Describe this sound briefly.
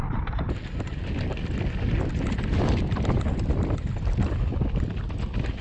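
Wind rumbling on the action camera's microphone as a mountain bike descends a rocky dirt trail, with the tyres crunching over gravel and stones and the bike rattling constantly.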